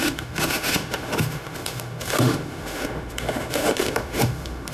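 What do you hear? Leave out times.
Cardboard box being opened with a snap-off utility knife: the blade scraping and slitting packing tape, tape tearing, and cardboard flaps rustling as they are pulled open. Irregular scrapes with sharp clicks.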